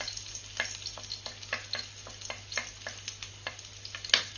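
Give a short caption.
Minced garlic and sliced onion sizzling in hot oil in a wok.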